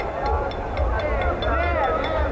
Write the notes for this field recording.
University campus. Local students tradition is that freshly graduated engineer or master of science must be thrown into the Kortowskie lake by his collegues. Also in winter...